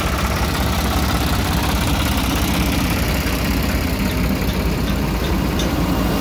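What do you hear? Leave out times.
Diesel engines of a JCB backhoe loader and a tractor running steadily while the backhoe digs and loads soil, with a few sharp metal clanks spread through.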